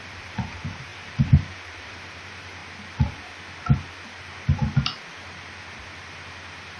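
Scattered clicks of a computer mouse and keyboard: single clicks and short clusters about a second apart, with a quick run of several clicks about four and a half seconds in.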